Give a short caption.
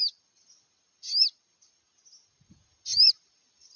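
Male olive-backed sunbird (sogon) chirping.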